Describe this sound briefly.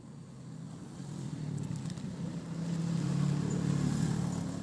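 A motor vehicle passing by.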